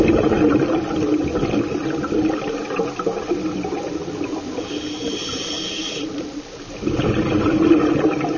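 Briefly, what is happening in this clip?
Scuba regulator breathing underwater.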